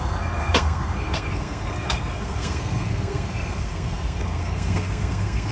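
A vehicle's reversing alarm gives a short high beep about every 0.8 seconds, fading out about halfway through, over a steady low engine rumble, with a few sharp clicks.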